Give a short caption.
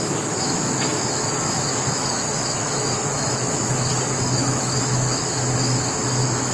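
Insects calling: a steady high-pitched trill.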